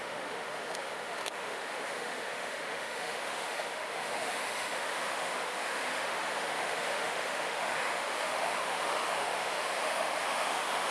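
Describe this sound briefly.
Sea surf washing and breaking over rocks at the foot of a cliff.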